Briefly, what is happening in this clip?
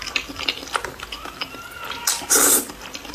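Close-up eating sounds of a person eating sauced noodles: wet chewing and mouth clicks, with several louder slurps scattered through.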